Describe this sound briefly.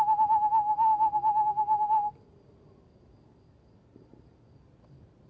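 An eastern screech owl call given as a lure.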